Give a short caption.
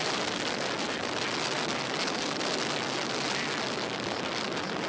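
Storm surf on the Sea of Azov: rough waves breaking and foaming on a sandy shore, a loud, steady rush, with strong wind blowing on the microphone.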